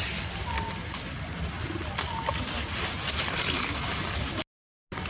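Outdoor ambience: a few short, thin animal calls over a steady high hiss, with a couple of sharp clicks; the sound cuts out completely for a moment near the end.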